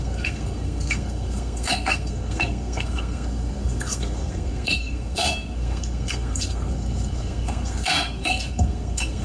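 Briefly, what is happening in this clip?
Forks clinking and scraping on dinner plates while people eat, in scattered sharp taps and clicks, a few of which ring briefly.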